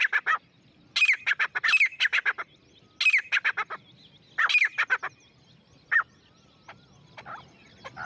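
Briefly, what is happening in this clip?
Grey francolin calling, given as a female's call.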